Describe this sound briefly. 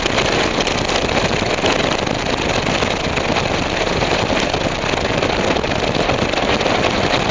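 Strong wind of over 30 miles per hour blowing across the microphone: a steady, unbroken rush of noise.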